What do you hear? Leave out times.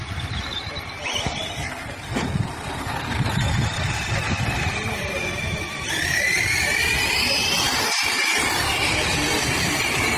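Radio-controlled cars racing on a dirt track: a high motor whine that rises and falls in pitch as they speed up and slow down.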